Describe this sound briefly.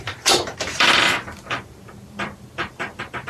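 Cardstock being handled and slid on a table: scattered rustles and light taps.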